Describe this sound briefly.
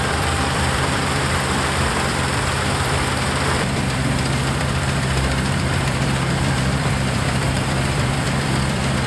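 Iseki rice combine harvester running steadily under load while it reaps and lifts lodged rice stalks.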